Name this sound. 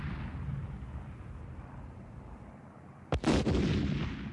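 aircraft engine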